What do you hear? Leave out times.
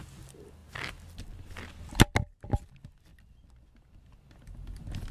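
Cat eating from a plastic dish: scattered small wet clicks and smacks of chewing and licking.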